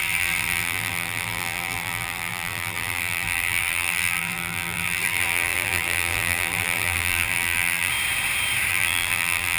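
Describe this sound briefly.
Wind rushing over an action camera's microphone during flight under an open parachute canopy.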